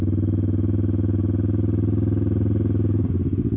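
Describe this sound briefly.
Kawasaki Ninja 650's parallel-twin engine running steadily under way.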